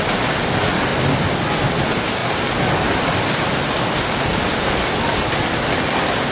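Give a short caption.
Heavy thunderstorm downpour, rain coming down steadily in a dense hiss, with thunder rumbling low beneath it.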